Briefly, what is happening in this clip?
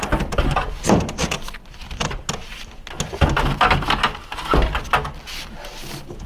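Irregular knocks, taps and scraping as a long white ceiling panel is lifted and pushed up into place against the wooden ceiling framing.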